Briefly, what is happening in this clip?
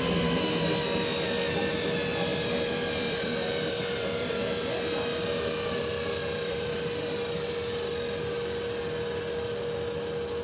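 Logik L612WM13 front-loading washing machine winding down after a spin: the motor and drum whine falls steadily in pitch and fades as the drum coasts toward a stop, over a steady hum.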